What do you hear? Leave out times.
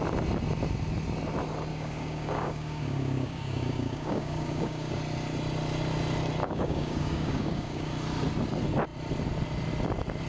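Honda ATV engine running at a steady speed, with wind buffeting and knocks from the bumpy dirt road on the microphone.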